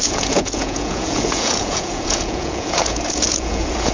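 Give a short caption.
Steady wind noise and rubbing crackle on a trooper's body microphone.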